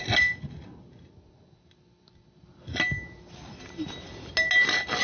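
Metal clinks of a steel tape measure blade tapping and sliding against a flat steel bar as the bar is measured, several taps leaving a short ringing tone: a cluster near the start, a single sharper tap about three seconds in, and a quick run of clinks near the end.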